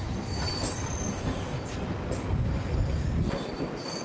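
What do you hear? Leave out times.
Train's steel wheels squealing on curved track, a string of short high-pitched squeals over a steady rumble, with clicking as the wheels pass over rail joints.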